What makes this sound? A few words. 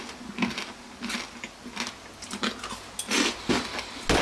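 dog licking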